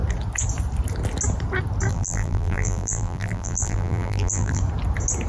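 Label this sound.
cat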